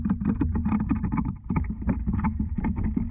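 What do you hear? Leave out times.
Shallow water splashing and sloshing right against the camera around a stingray pinned on a gig.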